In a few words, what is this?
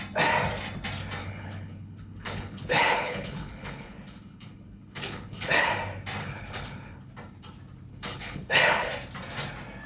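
breathing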